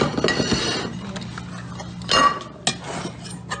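Stainless steel steamer pots and dishes being handled and set down on a kitchen counter: scattered light clinks and scrapes, with one louder metallic clank a little past halfway.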